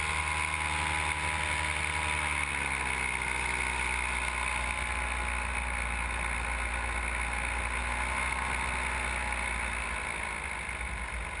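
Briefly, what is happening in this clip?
Paramotor's Simonini two-stroke engine and propeller running under power in flight.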